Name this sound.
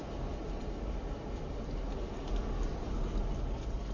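car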